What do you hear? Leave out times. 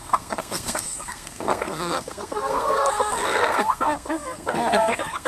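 A flock of backyard chickens clucking and chattering continuously, many short calls overlapping, with scattered sharp taps among them.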